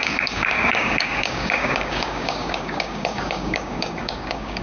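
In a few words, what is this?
table tennis ball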